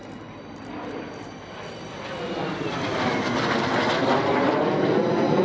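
Fouga CM.170 Magister jet trainer's twin Turbomeca Marboré turbojets passing close overhead: a jet whoosh that builds from about two seconds in and stays loud, its pitch sweeping as the aircraft goes by.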